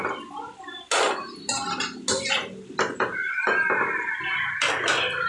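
A slotted metal spatula knocking and scraping against a frying pan as potato wedges are turned in oil: a run of sharp, irregular clinks.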